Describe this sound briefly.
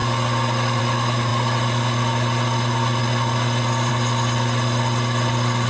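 Small lathe's motor running at a steady speed with an even hum, spinning a brass rifle case for neck turning.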